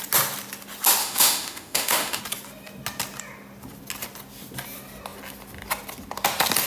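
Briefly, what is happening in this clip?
Stiff plastic blister packaging crinkling and crackling in irregular sharp bursts as stationery sets are handled and opened by hand, over a faint steady hum.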